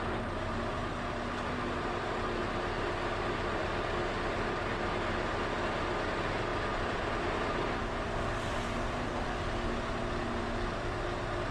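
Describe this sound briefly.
Scania R650's 16-litre V8 diesel running at a steady raised speed to drive the Copma 1150 loader crane's hydraulics while the crane lifts a heavy container module.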